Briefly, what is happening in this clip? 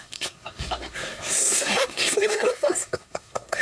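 Men laughing in fits after a punchline, with sharp slaps in among the laughter, and a few brief lulls.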